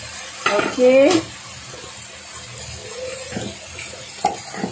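Chicken sambal frying in oil in a non-stick wok, a faint steady sizzle, with the spatula stirring and knocking against the pan a few times near the end. A short voice sound comes about a second in.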